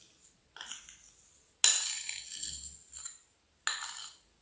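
A metal spoon clinking and scraping against a glass Nutella jar while scooping the spread out: three sharp knocks about a second or two apart, the loudest about one and a half seconds in, followed by a scrape.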